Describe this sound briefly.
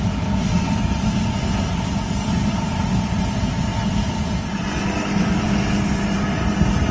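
Steady low rumble of a stainless keg boil kettle of wort on the heat.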